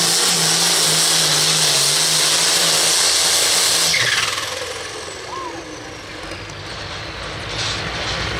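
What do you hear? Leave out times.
Turbocharged International Harvester pulling tractor's diesel engine running hard under full load during a pull.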